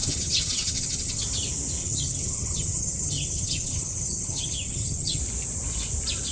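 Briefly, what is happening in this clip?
Outdoor ambience.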